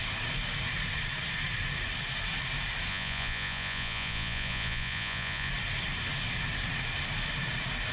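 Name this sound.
motorcycle engine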